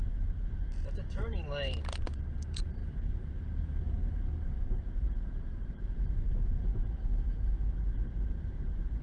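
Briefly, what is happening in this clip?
Steady low rumble of road and engine noise heard from inside a moving car.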